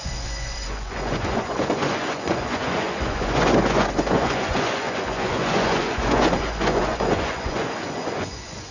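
Aircraft carrier flight deck noise: a steady rushing roar with a faint high whine, swelling louder about four seconds in and again at six and a half.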